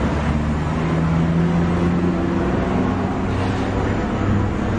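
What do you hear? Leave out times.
Street traffic: steady road noise.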